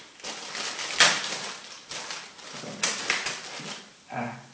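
Clear plastic accessory bag crinkling and rustling as it is handled and opened, with sharp crackles, the loudest about a second in and another about three seconds in.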